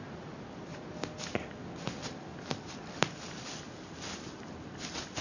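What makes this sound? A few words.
tinsel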